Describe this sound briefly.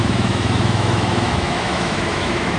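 German police cars on emergency runs.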